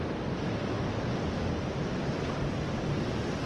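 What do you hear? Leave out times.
Wind buffeting the microphone over the steady wash of small breaking surf on a beach.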